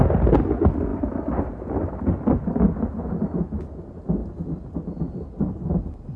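Rumbling thunder with a series of sharp cracks, a muffled storm sound laid over the opening.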